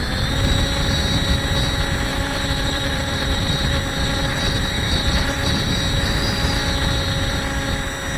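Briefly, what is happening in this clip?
Electric motor and propeller of a HobbyKing Breeze RC plane heard from its onboard camera.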